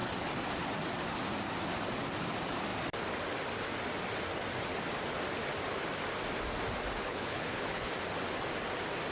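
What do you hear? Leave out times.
Steady rushing water of a forest stream or small waterfall, an even hiss with no breaks.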